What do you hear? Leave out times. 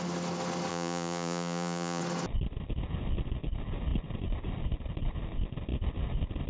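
Wind rushing and buffeting over an MTO Sport gyrocopter's rotor blade, heard from a camera fixed to the blade, with a rapid pulsing.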